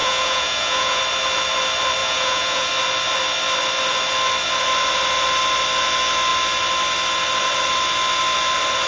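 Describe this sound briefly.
Wood lathe's electric motor whining as it spins up.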